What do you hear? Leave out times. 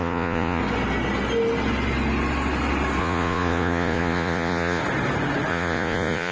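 Street traffic: cars and trucks passing with their engines running.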